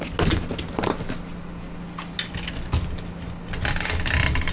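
Yellow utility knife cutting the tape seams on a cardboard box, with scraping and scattered clicks as the box is handled. A sharp knock about half a second in is the loudest sound, and a longer scraping cut comes near the end.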